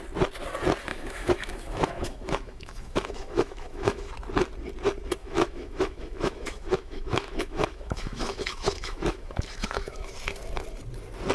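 Shaved blender ice crunching as it is bitten and chewed, in a fast, even run of crisp crunches about three a second, along with a metal spoon scraping and scooping ice in a plastic blender jar.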